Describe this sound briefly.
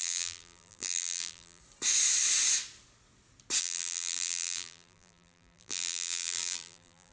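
Steam iron letting out bursts of steam while pressing seams open on a sleeve board: six hisses with pauses between them.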